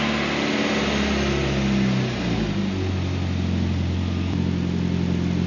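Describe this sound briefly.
Mitsubishi Evo X's turbocharged 4B11 four-cylinder starting on its first start-up after the block-crack weld and rebuild. The starter cranks briefly.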